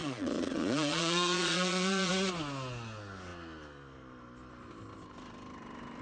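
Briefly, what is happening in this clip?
2003 Kawasaki KX125 two-stroke engine revving up and falling back again and again as the bike is ridden.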